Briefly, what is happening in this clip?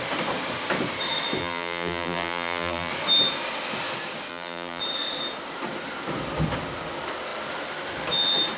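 A large hand-worked wooden drum sound machine turning, giving a thin squealing tone that slowly rises and falls like a train's wheel squeal.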